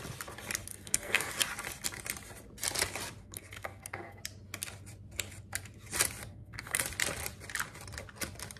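Baking parchment crinkling and rustling in irregular short crackles as dough is pressed into the lined pan and the knife works along its edge.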